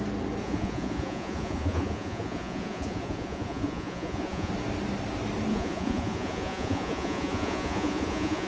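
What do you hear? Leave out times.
MTR M-Train electric multiple unit heard from inside the carriage as it pulls away and accelerates.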